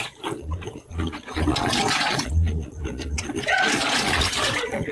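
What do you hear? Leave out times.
Electrolux LDD16 16 kg top-load washer agitating: water and clothes slosh in a steady back-and-forth rhythm.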